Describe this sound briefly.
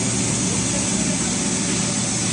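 Electric-motor-driven daliya (broken-wheat) machine with a khatkhata shaking sieve running steadily under load: a continuous mechanical running noise with a low hum, as grain passes through.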